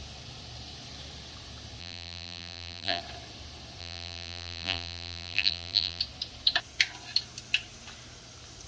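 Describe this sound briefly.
Rosette cookie batter frying in hot oil: scattered crackles and pops.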